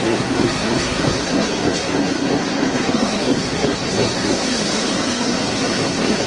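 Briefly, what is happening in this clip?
Freight train cars rolling steadily past, a long string of tank cars, with the low rumble of wheels on rail.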